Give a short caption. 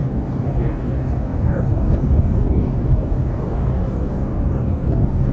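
Steady low outdoor rumble, with faint voices now and then.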